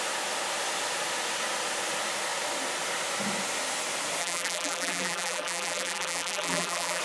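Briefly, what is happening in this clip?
Steam hissing loudly and steadily as a steam-hauled train of coaches pulls slowly away.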